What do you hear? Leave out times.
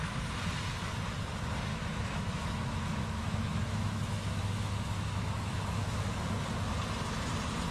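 Farm tractor engine running steadily, with a thin steady whine above the engine hum.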